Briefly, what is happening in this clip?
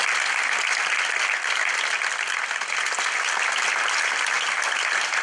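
An audience applauding.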